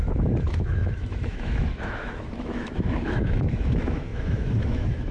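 2017 Giant Trance 2 mountain bike ridden along a dirt trail: wind buffeting the microphone over tyre rumble, with sharp knocks and rattles and short higher-pitched buzzes now and then.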